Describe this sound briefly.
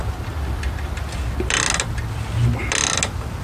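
Rusty setworks lever on an old Belsaw sawmill carriage being worked back and forth.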